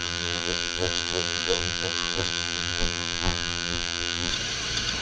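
Food frying in a pan on an electric stove: a steady sizzle with a few faint knocks.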